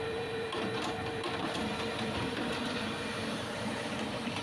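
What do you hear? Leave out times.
HP Color LaserJet Pro MFP M176n colour laser printer running a copy job: a steady hum with a series of sharp mechanical clicks as the page goes through.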